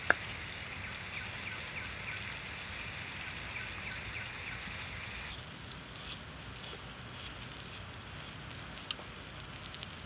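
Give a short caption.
A large knife peeling and slicing a raw potato against a wooden board: clusters of short, sharp cutting clicks that come and go, over a steady background hiss.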